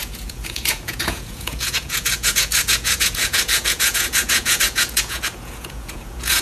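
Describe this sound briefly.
Sanding a dried wood-filler patch on a sculpture.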